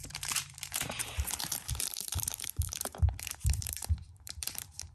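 Foil Pokémon booster pack crinkling and tearing as it is ripped open by hand, with several dull bumps in the middle.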